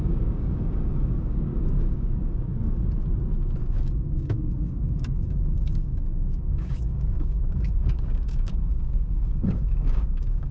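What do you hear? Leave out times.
1999 Honda HR-V with the 1.6-litre D16A engine and CVT on the move: a steady low engine and road rumble.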